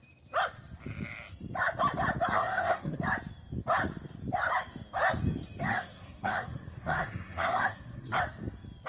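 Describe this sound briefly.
Lambs bleating.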